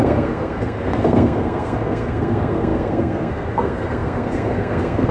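Electric commuter train running along the line, with a steady rumble of wheels on rail heard from the front of the train. Two louder swells come in the first second and a half.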